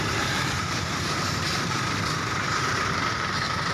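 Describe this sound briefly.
Dense road traffic at close range: car and motorcycle engines running as they crawl past in a jam.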